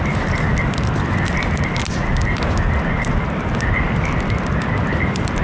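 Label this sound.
campfire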